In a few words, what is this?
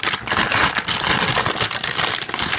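plastic bag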